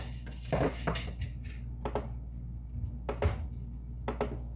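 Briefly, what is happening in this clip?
Scattered light clicks and taps of hands feeding filament into a Prusa MK3S+ extruder and pressing its control knob, over a steady low hum. No extruder motor starts: the filament autoload is not catching, because the IR filament sensor is not detecting the filament.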